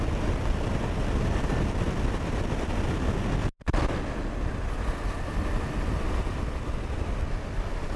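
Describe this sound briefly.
Steady wind rush and road noise from riding a KTM 390 Adventure motorcycle at speed, heavy in the low end.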